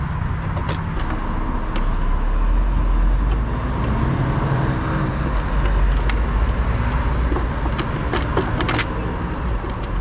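A motor vehicle engine runs with a steady low rumble, with scattered light clicks and taps from a screwdriver and the plastic housing of a truck's rear combination lamp as its screws are loosened. The clicks bunch together about eight and a half seconds in.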